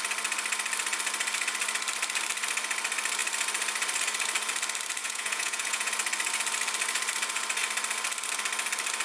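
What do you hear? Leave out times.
Steady, unchanging mechanical whirring with heavy hiss and a constant hum underneath.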